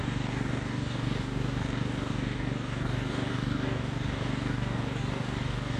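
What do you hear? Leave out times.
Riding lawn mower engine, cutting deck removed, running steadily at an even pitch.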